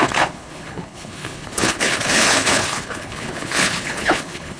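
Straw bedding rustling and crunching as it is handled and things are shifted about in it, with two sharp clicks just after the start and a longer rustle in the middle.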